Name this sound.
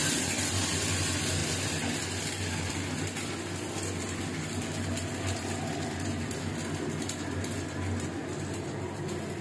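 frying food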